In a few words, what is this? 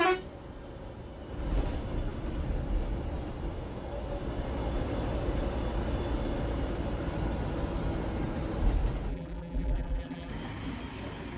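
bus horn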